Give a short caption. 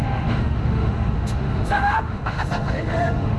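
Steady low rumble of a Sunlong coach bus, heard from inside the passenger cabin, with a man's voice speaking in short phrases over it.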